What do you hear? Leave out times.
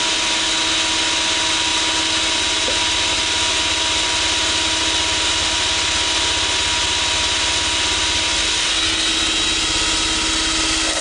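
Wood router running at high speed, cutting a hardwood blank that spins in a homemade lathe to round it down.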